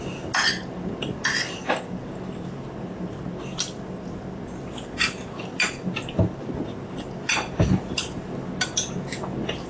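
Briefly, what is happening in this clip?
Eating sounds: scattered light clicks and taps of a spoon and fork against plates, with faint chewing.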